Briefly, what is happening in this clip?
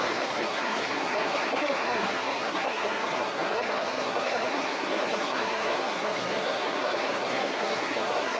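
O-gauge model trains running on three-rail track: a steady rushing rumble of wheels on the rails and motors running, unchanging throughout.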